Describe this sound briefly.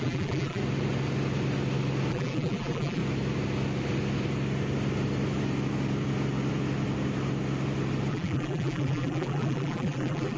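Large river ferry's engine running at steady cruising speed: a deep, even hum that holds one pitch throughout, over the rush of churning water from the wake along the hull.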